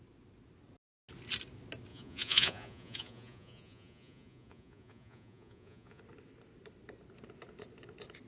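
Small plastic dressing cup and meal-prep container being handled on a countertop: a cluster of sharp plastic clicks and crackles about one and a half to two and a half seconds in, then softer scattered clicks.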